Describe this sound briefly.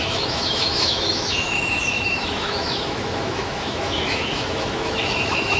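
Several wild birds singing: short whistled notes and rising phrases.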